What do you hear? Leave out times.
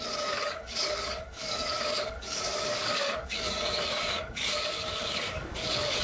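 Lathe tool cutting into a spinning wooden blank on a wood lathe.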